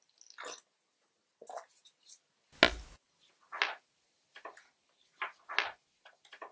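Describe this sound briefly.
Pages of a large book being leafed through: a string of short, separate paper rustles.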